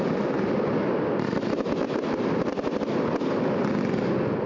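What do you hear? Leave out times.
Professional fireworks display: many shells and effects bursting in rapid, overlapping succession, forming a loud, continuous barrage.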